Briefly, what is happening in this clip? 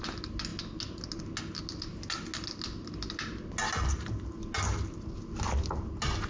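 Metal spoon and fork clinking and scraping against a stainless steel mixing bowl as a chunky tuna salad is tossed.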